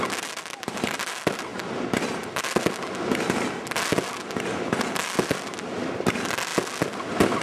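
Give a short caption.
Fireworks display: a dense, unbroken barrage of rapid pops and bangs from many shells and crackling stars bursting at once.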